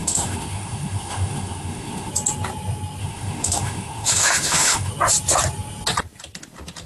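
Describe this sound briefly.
Computer keyboard and mouse clicking.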